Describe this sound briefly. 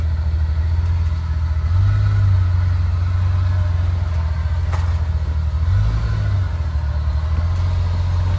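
Lifted Jeep Wrangler TJ engine running at low revs as it crawls over rocks and ruts, the pitch wandering up and down as the throttle is worked.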